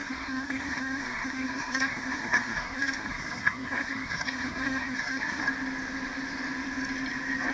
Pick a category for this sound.
Soundscapes > Nature